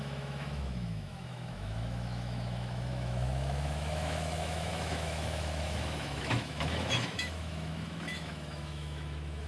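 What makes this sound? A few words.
track loader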